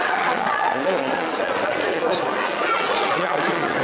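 People talking in a hall, voices overlapping in continuous chatter.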